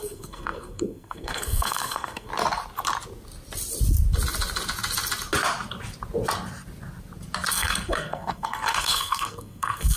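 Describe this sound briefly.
Small plastic containers of glitter and sequins being handled: clicks, taps and rattles in short, irregular bursts with brief pauses between.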